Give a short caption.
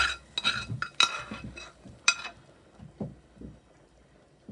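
Metal spoon scraping fried onion and carrot out of a frying pan into a soup pot: a quick run of ringing metal clinks and knocks on the pan, a pause, a brief hiss.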